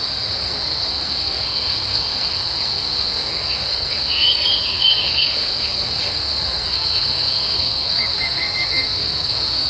Zhonggua Rd., 桃米里, Puli Township, Taiwan - Cicada and Bird sounds
Cicada sounds, Bird calls, Frog chirping, Early morning
Zoom H2n MS+XY